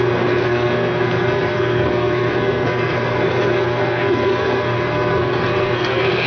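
Drill press running steadily, its motor humming as a 15 mm Forstner bit bores holes in a 3/4-inch scrap board. A rougher cutting hiss builds near the end.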